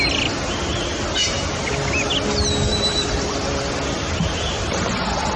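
Wild birds chirping: short arched and rising whistled calls, a quick trill about a second in, and a longer whistle that slides down and holds about two and a half seconds in, over a steady outdoor hiss.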